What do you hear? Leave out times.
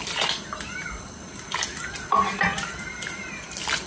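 Liquid scooped from a pan with a small metal cup and poured over a whole raw duck, splashing and trickling back into the pan.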